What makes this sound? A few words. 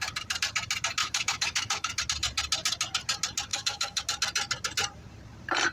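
file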